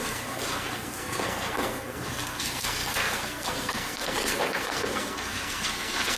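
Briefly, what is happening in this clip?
Paper pages of a Bible being leafed through at a lectern.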